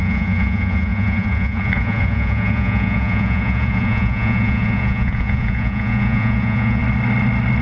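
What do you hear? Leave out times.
Motorcycle engine heard from an onboard camera.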